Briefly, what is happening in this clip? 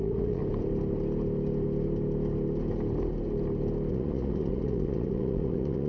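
Polaris XP 1000 UTV's twin-cylinder engine running steadily while driven, its pitch stepping up and down slightly several times.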